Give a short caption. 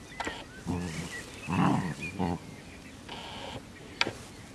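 Puppies play-fighting on grass.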